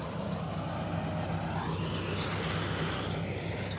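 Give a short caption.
Combine harvester's diesel engine and threshing gear running steadily at work cutting wheat: a constant low hum under a rushing noise.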